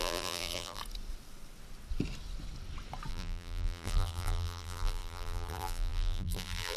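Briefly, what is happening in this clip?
Uncooked basmati rice pours briefly into a clay pot.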